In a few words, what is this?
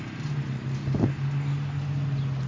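wind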